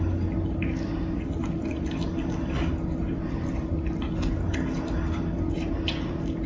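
Two cats chewing raw chicken carcass: irregular wet, squishy smacks and small crunches as they bite the meat and bone, over a faint steady hum.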